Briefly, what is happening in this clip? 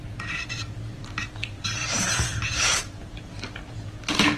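Close-miked eating of a chocolate-coated ice cream bar: small bites and chewing with many soft clicks and crackles of the chocolate shell, over a low steady hum.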